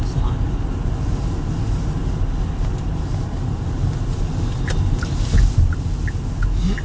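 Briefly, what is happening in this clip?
Road noise inside a moving car's cabin: a steady low rumble of engine and tyres.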